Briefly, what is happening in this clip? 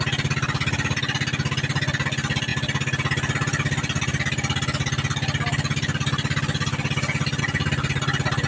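Small engine of a motorized outrigger fishing boat (bangka) running steadily at cruising speed under way.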